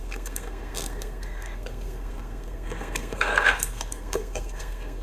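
Fingers mixing cooked rice on a steel plate: soft squishing and small clicks, with a slightly louder moment about three seconds in.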